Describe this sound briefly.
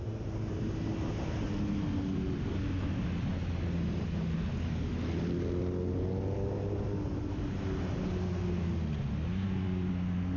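Motorcycle engine accelerating and easing off on a winding road, its pitch rising several times as it pulls through the revs and falling between, with wind noise.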